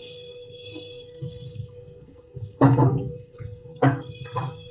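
A spatula stirring thick boiled black gram dal into leafy greens in a nonstick pan: a few wet knocks and scrapes about three seconds in and again about a second later. A faint steady hum runs underneath.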